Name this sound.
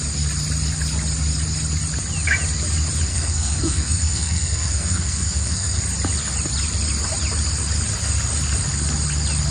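insects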